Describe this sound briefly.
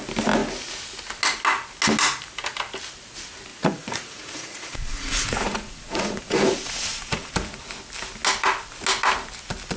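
Sharp knocks and taps of a hard plastic Star Wars logo light being handled and set down on a tabletop by leather-gloved hands.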